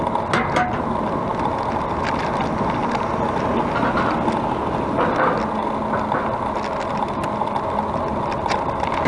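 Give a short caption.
Steady wind and road noise picked up by a handlebar-mounted action camera on a moving road bicycle, with occasional sharp knocks from the mount over bumps.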